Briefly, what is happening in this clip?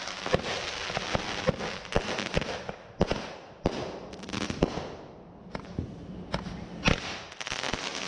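Consumer aerial fireworks going off in quick succession: many sharp bangs over dense crackling.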